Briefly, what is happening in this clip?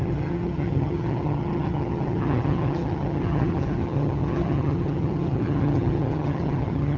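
Steady road traffic rumble from a nearby street, with vehicles going past now and then.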